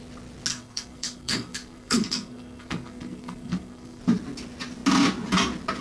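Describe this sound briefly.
Hands and tools working on a Honda CB500's bodywork: scattered clicks, knocks and rattles of plastic and metal parts.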